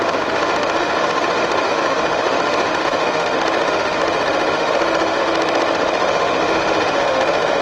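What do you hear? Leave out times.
Victoria Nuzstitch ZZ-570 household sewing machine stitching at a shortened stitch length, its needle and motor running with a fast, even chatter.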